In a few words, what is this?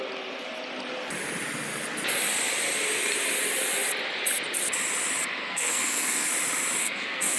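spray can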